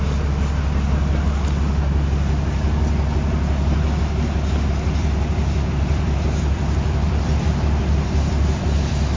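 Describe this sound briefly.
Fire truck's engine running steadily, a deep low drone with a constant level.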